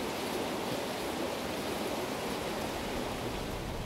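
Creek water running, a steady even rush.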